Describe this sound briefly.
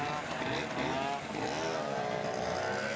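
Motor scooter engine revving, its pitch rising and falling.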